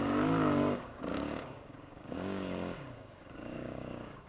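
Yamaha WR450F's single-cylinder four-stroke engine pulling hard in third gear while climbing a steep hill, its pitch wavering with the throttle. About a second in the throttle is chopped, then it is opened again in several short bursts near the top.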